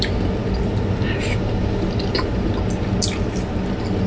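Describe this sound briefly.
Chewing and wet mouth sounds of a person eating soft food in sauce, with scattered short clicks of a plastic fork in a plastic takeaway container.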